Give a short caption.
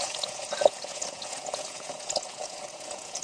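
Turmeric-coated small whole fish frying in hot oil in a kadai.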